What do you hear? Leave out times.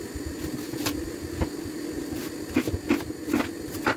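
Kitchen knife slicing an onion on a wooden cutting board.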